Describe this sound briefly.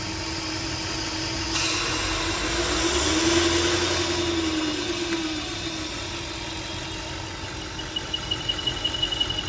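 Audi RS5 engine idling with a whistle coming from the PCV valve: a steady hum under a hiss.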